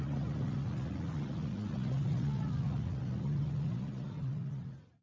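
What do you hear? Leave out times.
Motorboat engine running steadily at speed.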